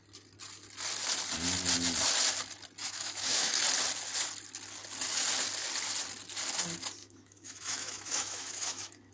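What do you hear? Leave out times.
A plastic oven-roasting bag crinkling and rustling in about seven bursts as it is handled and opened by hand.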